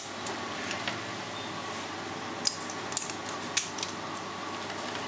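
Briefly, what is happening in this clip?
Scattered sharp clicks and cracks of cooked crab shell being picked apart by hand and with scissors, over a steady background hum.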